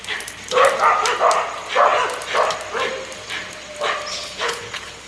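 Dogs barking in a rapid series of short barks, loudest from about a half to three seconds in, with a few more barks near the end.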